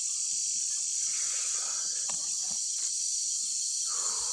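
Dense chorus of night insects: a steady high-pitched shrill hum with no break.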